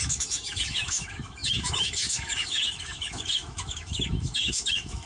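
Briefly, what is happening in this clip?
A flock of budgerigars chattering with many quick chirps and squawks.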